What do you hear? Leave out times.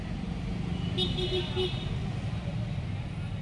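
Street traffic rumble.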